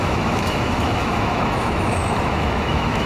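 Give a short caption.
2008 Toyota Yaris sedan's 1.5-litre four-cylinder idling steadily through a Magnaflow cat-back exhaust, heard at the tailpipe.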